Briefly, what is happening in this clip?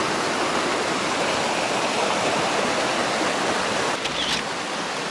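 Rushing forest creek tumbling over rocks: a steady wash of water noise.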